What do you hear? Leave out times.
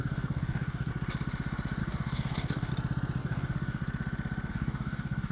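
Kohler Command engine on a Norwood LM29 band sawmill idling steadily, warming up after a cold start without priming.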